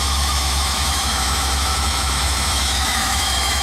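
GM LS-series V8 swapped into a Datsun 280Z, idling steadily with a deep, even rumble and a faint steady high whine over it.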